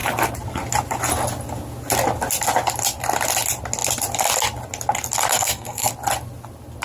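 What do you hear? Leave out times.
Toy packaging crinkling and rustling as a Hatchimals surprise pack is opened by hand and its small eggs are taken out.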